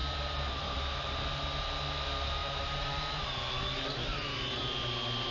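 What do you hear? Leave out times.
Syma X8HG quadcopter's motors and propellers running with a steady whine and hum while it hovers, wavering briefly.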